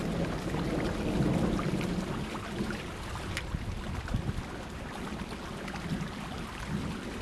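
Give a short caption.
Steady rain from a supercell thunderstorm.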